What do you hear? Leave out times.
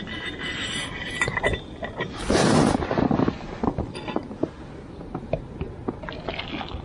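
Metal cook pot, lid and folding handles clinking and scraping as a pot of hot water is taken off a small backpacking stove.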